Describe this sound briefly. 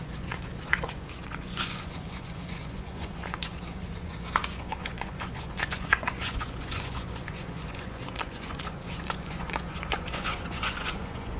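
Cockapoo biting small pieces off an apple core and chewing them: faint, irregular crunches of crisp apple flesh.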